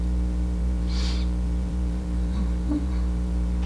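Steady low electrical hum, with one faint soft swish about a second in.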